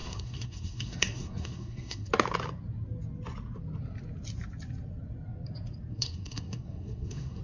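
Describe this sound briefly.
Hands handling a coiled USB charging cable and its plastic plug: scattered light clicks and short rustles.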